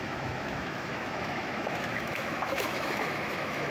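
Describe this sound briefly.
Shallow river water flowing over rocks and through small rapids, a steady rushing hiss.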